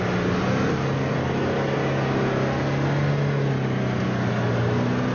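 Engine of a homemade off-road buggy running hard at steady revs as it pushes through swamp mud and water, with water and mud churning and splashing around the wheels.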